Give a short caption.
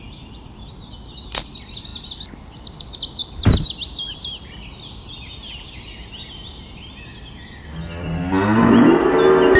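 Small birds chirping and trilling, with several sharp clicks along the way.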